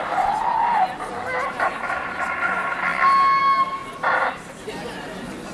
Saint - Aubin - Dupuy, Toulouse, France - Saint Aubin outdoor Market, on sunday.
Outdoor maket of Saint Aubin on sunday is a real good place to listen and enjoy. Enjoy the girl who is shouting "Le journal la feuille" ("the newspaper called "la feuille", "The leaf")...a fake newpapers. Many people are walking and looking for something to buy or to eat... Food, jewellery, clothes, and some artistic objets are there. It's a just a pleasure for listeners and walkers...
18 March, 12:00